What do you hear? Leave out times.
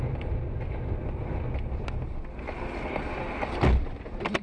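Loud, steady road and engine noise of a moving car, heard from the dashcam behind the windscreen.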